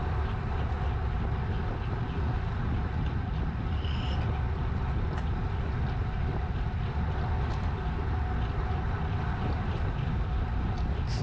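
Steady wind noise rushing over a GoPro action camera's microphone on a moving bicycle, over the rolling rumble of the tyres on asphalt.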